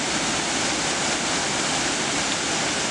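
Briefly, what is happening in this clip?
Small waterfall tumbling in several cascades over rock ledges into a pool: a loud, steady rush of falling water.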